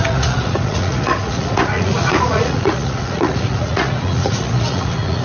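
Cleaver chopping boiled chicken on a thick round wooden chopping block: about seven sharp knocks, roughly two a second, ending a little after three and a half seconds in, over a steady low hum.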